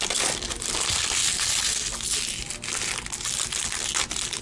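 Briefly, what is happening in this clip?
Foil trading-card pack wrappers crinkling and tearing as packs are ripped open by hand. The sound comes in repeated bursts.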